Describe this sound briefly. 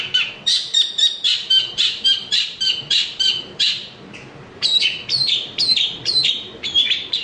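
Long-tailed shrike singing.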